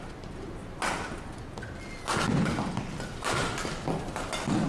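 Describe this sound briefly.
Badminton rally.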